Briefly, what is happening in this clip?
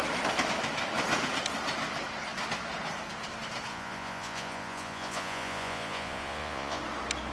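Ichibata Electric Railway 3000-series two-car electric train approaching and going past.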